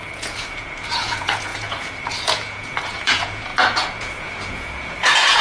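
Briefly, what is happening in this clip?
Plastic spatula stirring and scraping thick pumpkin-and-flour batter in a plastic bowl, with irregular soft clicks and scrapes.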